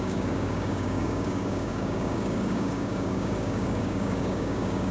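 An engine running steadily at an even speed, with a low, constant hum.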